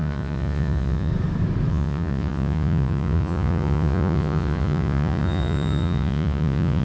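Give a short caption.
Steady street traffic noise, mainly motorcycle and car engines running along the road, growing slightly louder through the clip.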